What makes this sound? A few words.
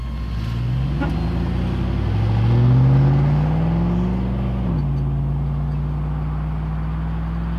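truck exhaust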